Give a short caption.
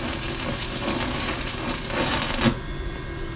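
Electric arc welding on steel bars.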